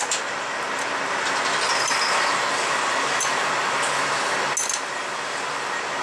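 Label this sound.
shop noise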